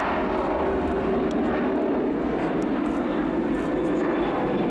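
Boeing 737 twin-jet engines running at high thrust, a loud, steady roar on the takeoff roll as the airliner rotates.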